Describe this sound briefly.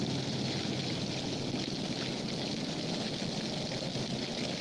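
Steady outdoor background hiss with a faint crackle, unchanging throughout and with no distinct animal or mechanical sound standing out.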